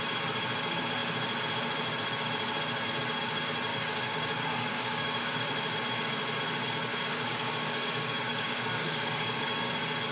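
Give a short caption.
Metal lathe running steadily with the workpiece spinning, giving a constant machine noise with a steady high whine.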